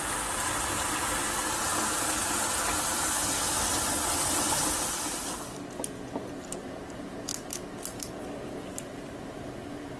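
Tap water running steadily into a sink through a mesh strainer of tumbling media, stopping abruptly about five seconds in. A handful of light clicks and taps follow over the next few seconds.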